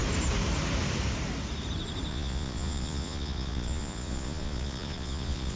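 Steady outdoor hiss over a low rumble. About two seconds in it changes to quieter outdoor background, where insects chirp steadily in a high, rapidly pulsing trill, with fainter higher chirps above.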